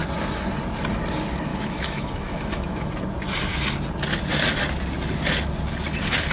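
Fast-food paper packaging and a fry carton rustling and crinkling while handled during eating, in several short crinkles, the loudest about three and a half seconds in, over a steady low hum.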